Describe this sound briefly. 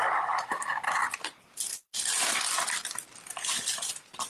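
Carbon paper and a paper tracing pattern rustling and crinkling in several short bursts as they are lifted and handled.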